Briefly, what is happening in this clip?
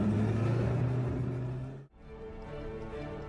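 Hennessey Venom GT's twin-turbo V8 revving, loud, its pitch sweeping up and down several times.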